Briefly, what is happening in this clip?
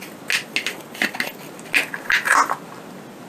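Plastic and metal parts being handled and fitted together by hand.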